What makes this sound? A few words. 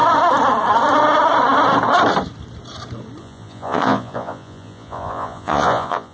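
RC car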